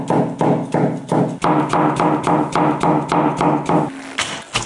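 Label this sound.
cleaver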